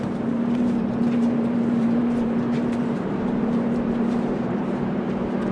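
Steady machinery drone holding one constant low hum, with light footsteps on a deck.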